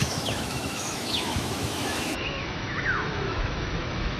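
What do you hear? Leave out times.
Outdoor ambience.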